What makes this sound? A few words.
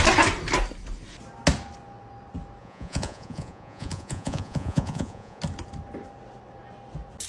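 computer keyboard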